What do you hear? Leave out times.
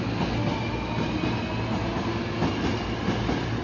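Hankyu 1000 series electric train pulling out of the station. Its motor whine rises in pitch as it accelerates, and the wheels click over rail joints as the cars pass.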